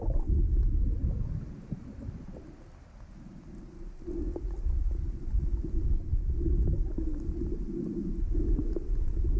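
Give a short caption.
Water heard from a camera just under the sea surface.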